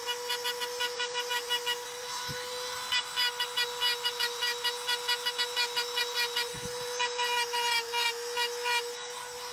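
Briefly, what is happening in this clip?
Handheld power engraving pen running with a steady high whine while its tip cuts lines into polished dark stone.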